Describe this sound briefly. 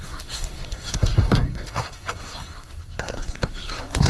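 Hands working a car door's lock mechanism and its release cable: irregular clicks, knocks and rustling of plastic and metal parts.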